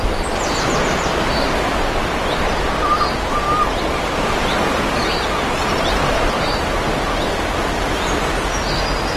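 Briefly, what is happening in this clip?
Steady noise of surf and wind on a beach.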